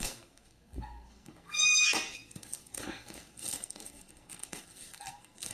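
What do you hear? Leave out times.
Clear plastic shrink-wrap crinkling and clicking as it is peeled off an earphone box.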